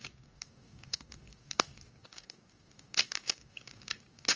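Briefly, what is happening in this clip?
Thin plastic packaging around a pack of purple foam clay, squeezed and peeled open.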